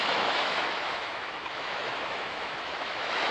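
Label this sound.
waves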